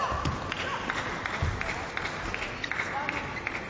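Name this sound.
badminton rally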